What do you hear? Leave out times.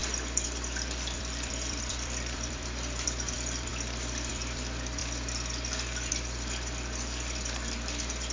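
Aquarium filter running: a steady low hum under a constant trickling and hissing of moving water, with faint scattered ticks.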